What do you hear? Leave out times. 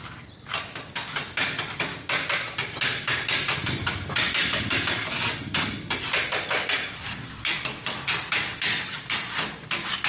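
Hand sanding of a skim-coated concrete wall with number 100 sandpaper.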